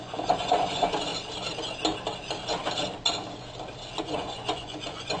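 Wire whisk stirring and scraping a roux against the bottom and sides of a stainless steel saucepan: an irregular run of small scrapes and clicks.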